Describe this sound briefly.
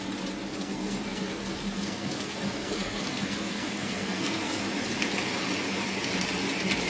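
N-scale model trains running on the layout: the small electric motors whir and the wheels keep up a fast clicking on the track.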